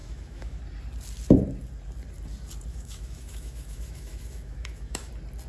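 Hands working crumbly şekerpare dough in a ceramic bowl: a few light clicks of handling, with one dull thump a little under one and a half seconds in, over a steady low hum.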